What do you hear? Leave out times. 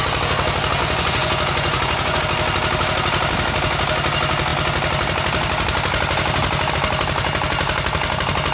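Single-cylinder diesel engine of a two-wheel-tractor công nông farm truck chugging steadily under load as it hauls a full trailer of sacks uphill, a rapid even run of exhaust beats.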